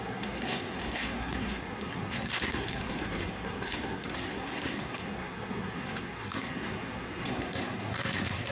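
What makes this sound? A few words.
crisp packet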